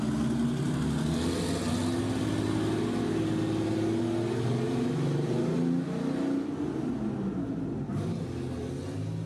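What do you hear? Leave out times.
Large piston engine running steadily, its revs rising and falling a few times and its pitch shifting as it does.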